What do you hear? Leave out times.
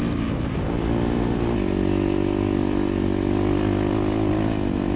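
Dirt bike engine heard from on board while riding a trail, its pitch rising and falling with the throttle and gear changes. The note drops briefly several times, when the rider backs off the throttle.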